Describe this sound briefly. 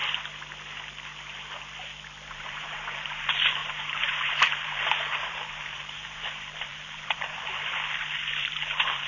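Water splashing and trickling as elephant bulls drink and wade in a shallow waterhole, a steady rush of noise with frequent small irregular splashes.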